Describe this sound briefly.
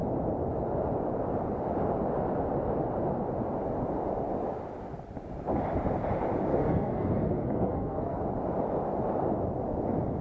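Airflow buffeting the microphone of a camera on a flying paraglider.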